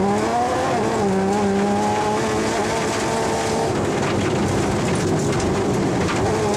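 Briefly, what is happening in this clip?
Rally-prepared BMW M3 engine heard from inside the cabin, revving hard and dropping back again and again as the car is driven at speed through the gears and corners. Tyre and gravel noise runs underneath.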